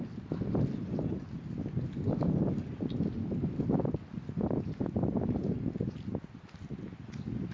Soundscapes > Nature
bird singing and wind